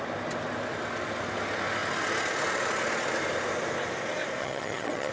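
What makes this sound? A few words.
truck engine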